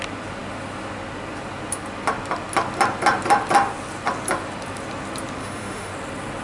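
A silicone spoon stirring dark caramel in a stainless-steel saucepan, knocking and scraping against the pan about a dozen times in quick succession around the middle. A steady background hiss runs underneath.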